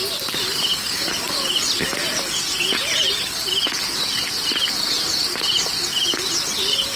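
Outdoor ambience of birds and insects: a short rattling chirp repeats about once a second over a steady high insect hum, with sharp clicks here and there.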